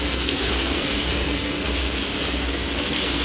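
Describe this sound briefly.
Motorboat under way.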